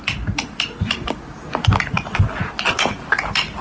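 Handling noise from tablets being moved about: an irregular run of small clicks and taps, several a second.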